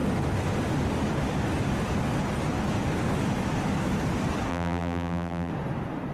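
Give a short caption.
E5/E6 coupled Shinkansen train passing through a station at high speed without stopping: a loud rush of air and running noise.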